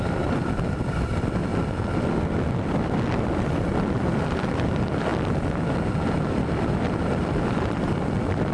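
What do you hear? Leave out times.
Wind rushing over an on-bike camera microphone as a Honda CB1000R motorcycle cruises steadily, its engine running evenly beneath the wind.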